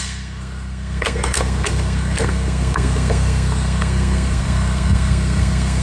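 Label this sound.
air rifle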